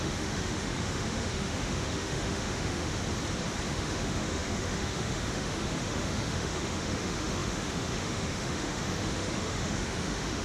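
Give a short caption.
Steady rushing of water pouring over a low weir into a river pool.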